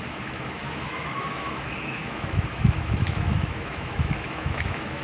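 Squid adobo simmering in a wok, a steady hiss with the crackle of the cooking liquid. A few dull low thumps come about two and a half to three and a half seconds in, and a few sharp crackles near the end.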